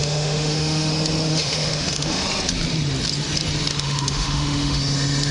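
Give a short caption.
Porsche 944 Turbo's turbocharged four-cylinder engine pulling hard.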